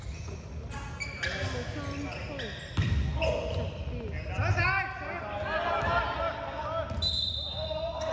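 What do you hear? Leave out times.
Basketball bouncing on a hardwood gym floor during play, with voices calling out on the court, all in a reverberant sports hall.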